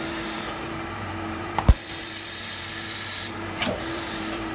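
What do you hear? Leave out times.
Taylor CDM9 CNC capacitor-discharge stud welder welding studs onto a metal plate.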